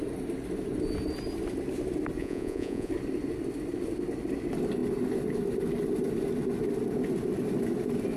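Water boiling: a steady bubbling rumble that grows a little louder about halfway through.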